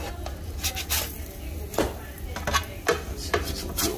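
Black plastic spatula tapping and scraping against a square nonstick frying pan as grilled cheese sandwiches are turned: a handful of sharp clacks, the loudest about two seconds in.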